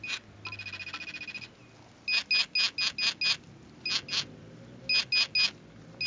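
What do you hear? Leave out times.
Metal detector sounding short, high-pitched beeps in quick bursts as it is swept over a target.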